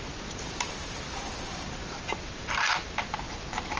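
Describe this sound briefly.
Hands turning a plastic toy starship.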